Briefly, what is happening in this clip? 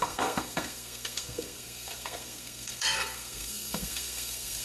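Curry powder and vegetables sizzling faintly in hot oil in a steel pot.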